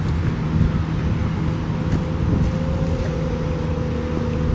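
Steady outdoor rumble, mostly wind buffeting the microphone, with a thin steady mechanical hum and a few faint ticks.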